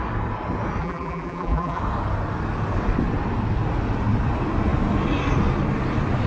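City street ambience at a downtown intersection: a steady low rumble of traffic.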